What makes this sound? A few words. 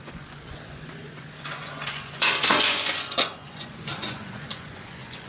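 waterfall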